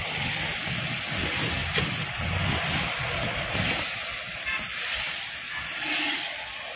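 Wind buffeting the microphone and the hiss of tyres on a wet road, heard inside a moving car. The gusty rumble gradually dies down as the car slows behind traffic.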